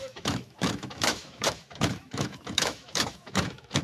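Bamboo poles of a Mizo Cheraw (bamboo dance) being clapped together and knocked on the base bamboos in a steady rhythm, about two to three sharp clacks a second.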